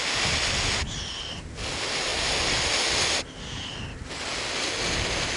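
A person blowing three long, steady breaths into a smouldering tinder bundle, with short in-breaths between, to coax an ember to flame.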